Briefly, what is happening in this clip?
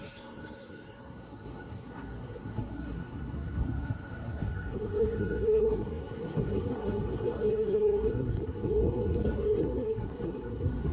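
One of the Hakone Tozan Railway's oldest electric cars running uphill, with a steady rumble from wheels and rails.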